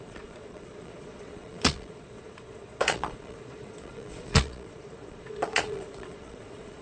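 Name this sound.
desoldering tools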